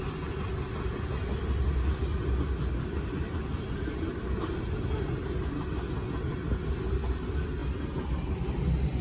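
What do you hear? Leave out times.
Freight cars of a passing CSX mixed freight train rolling by, steel wheels running on the rails in a steady rumble that swells and dips.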